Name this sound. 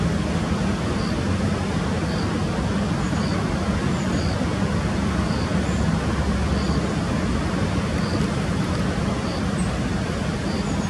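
ambient noise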